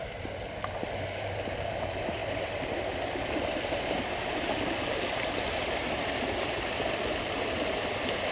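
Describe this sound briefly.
Fountain water splashing as it spills over the rim of a raised stone basin into the pool below: a steady rush that grows gradually louder.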